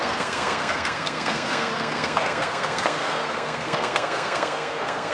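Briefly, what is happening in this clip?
Caterpillar 340F high-reach demolition excavator running under load as its demolition jaw tears and crushes steel roof structure, with scraping, clanking and crashes of falling metal debris.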